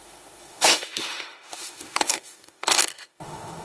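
A single suppressed shot from a 300 Blackout bolt-action rifle firing subsonic 190-grain ammunition, sounding as a short muffled report about a second in. Two shorter metallic clacks follow as the bolt is worked, and a low steady hum comes in near the end.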